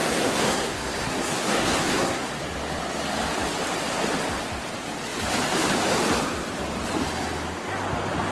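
Small lake waves washing onto a sandy beach, a rushing noise that swells and eases every few seconds, with wind buffeting the microphone.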